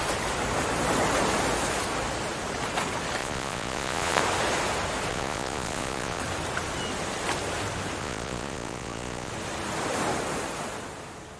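Thick chicken and turnip curry bubbling and sizzling in a pot: a steady hiss with a few small pops. It fades out near the end.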